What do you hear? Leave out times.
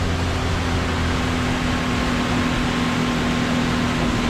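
Honda 30 outboard motor driving a small boat at a steady cruising speed.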